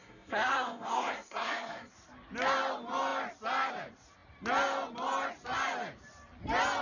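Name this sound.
crowd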